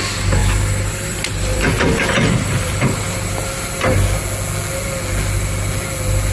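Baitcasting reel during a cast and retrieve: the spool whirs as the lure flies out, falling in pitch as it slows, then a faint steady whir with scattered clicks while the line is wound back in.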